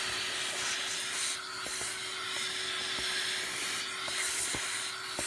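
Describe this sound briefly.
Vacuum hose sucking up aluminium chips from a machined plate: a steady rushing hiss with a constant hum, and scattered sharp clicks as chips rattle into the nozzle.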